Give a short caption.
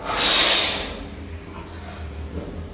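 A man's forceful exhalations while hanging from a pull-up bar doing windshield-wiper leg swings.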